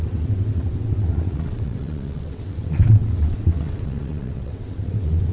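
Steady low rumble of a car heard from inside the cabin, with a louder swell about two and a half seconds in.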